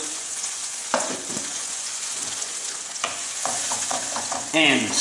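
Cream sauce with bacon and onion sizzling in a frying pan on low heat while a wooden spoon stirs it, with two light knocks along the way.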